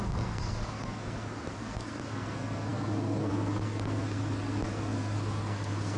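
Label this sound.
engine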